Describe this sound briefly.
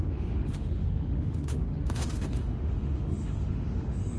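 Park ambience: birds calling now and then over a steady low rumble, with scattered short crackles of dry leaves as a grey squirrel moves through the leaf litter.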